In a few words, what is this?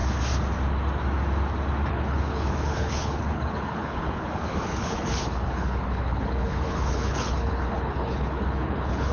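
engine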